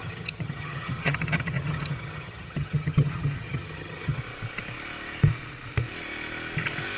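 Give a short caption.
Dirt bike engine being ridden, revving up and down through the throttle changes of trail riding. Sharp knocks and thumps come at irregular moments as the bike hits bumps.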